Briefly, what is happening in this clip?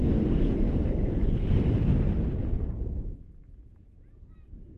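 Airflow buffeting the camera microphone in flight under a tandem paraglider, a loud rushing wind noise.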